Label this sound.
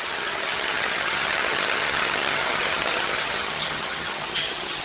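background noise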